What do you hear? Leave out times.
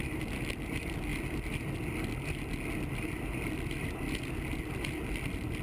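Steady wind rush on the microphone of a handlebar-mounted camera on a moving road bike, mixed with the hum of tyres rolling on asphalt.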